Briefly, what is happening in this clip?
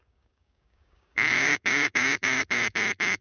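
Duck call blown to lure ducks: one loud drawn-out quack.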